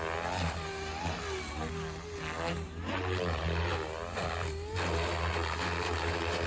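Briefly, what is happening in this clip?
Electric RC helicopter (XLPower Protos 480, 4015 brushless motor) in aerobatic flight: a steady low rotor hum under a motor and blade whine that sweeps up and down in pitch again and again as the manoeuvres load the rotor.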